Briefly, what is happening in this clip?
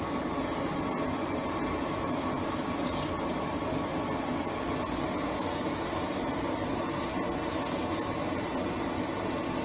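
Steady rushing hiss of steam jetting from a pressure-washer steam cleaner, a mono-tube boiler fired by a rosebud torch, with the pressure washer running underneath.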